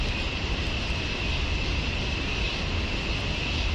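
Steady background noise: a constant low rumble with a steady high hiss over it, and no distinct events.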